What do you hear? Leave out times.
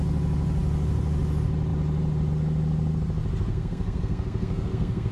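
Vehicle on the move: a steady engine and road drone whose pitch shifts now and then, with three or four sharp knocks along the way.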